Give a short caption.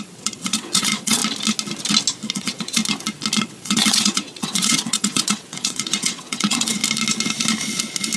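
Popcorn kernels popping in a lidded stainless steel pot, a dense, irregular run of sharp pops against the lid and pot.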